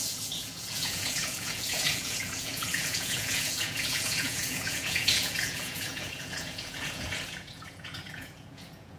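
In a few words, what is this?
water tap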